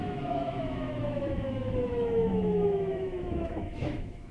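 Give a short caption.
Hitachi GTO-VVVF traction inverter of a Seibu 6000 series train whining and falling steadily in pitch as the train brakes for the station, heard inside the car.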